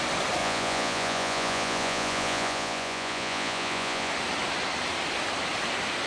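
River water rushing, a steady even roar.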